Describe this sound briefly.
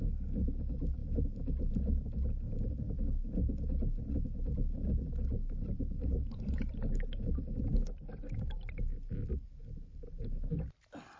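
Muffled underwater rumble of water moving around an action camera held below the surface.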